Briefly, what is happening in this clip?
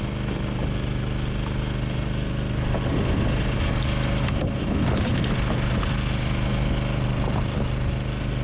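A steady engine hum runs throughout.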